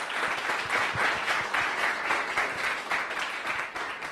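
An audience applauding, many hands clapping at once, the clapping thinning out near the end.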